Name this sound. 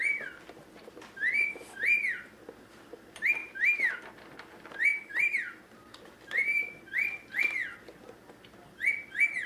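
cockatiel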